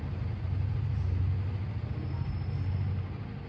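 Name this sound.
rumble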